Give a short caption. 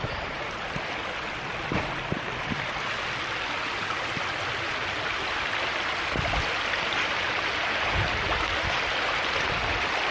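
Shallow creek running over rocks: a steady rush of water that slowly grows louder, with a few low thumps now and then.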